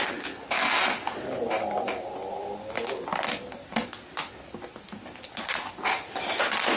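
Plastic snack-cracker bag crinkling as it is picked up and handled: a scatter of faint crackles and taps.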